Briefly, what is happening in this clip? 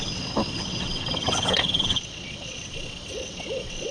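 Night insects chirping in a steady, evenly repeating pattern, with scattered clicks and knocks as wild boar root and feed on the ground.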